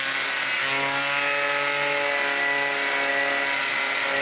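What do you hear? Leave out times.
A small angle grinder with an abrasive disc grinds the rough fiberglass edge of a mould, its pitch wavering under load.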